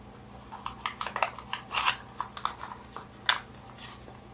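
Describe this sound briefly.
Gold foil origami paper crinkling and crackling between the fingers as it is folded and pressed.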